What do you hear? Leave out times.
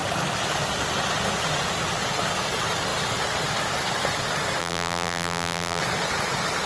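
Small waterfall pouring and splashing over mossy rocks into a stream, a steady, close rush of water.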